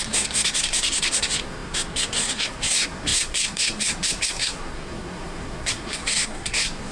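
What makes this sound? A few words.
charcoal drawing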